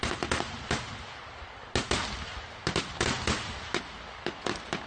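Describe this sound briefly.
Aerial firework shells bursting in quick succession.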